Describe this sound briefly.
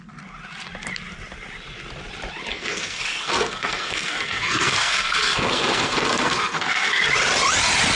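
Traxxas Slash 4x4 RC truck running on a 3S battery, driving across rocky dirt toward the listener. Its tires crunch and scatter gravel, with a few sharp knocks, and its electric motor whines.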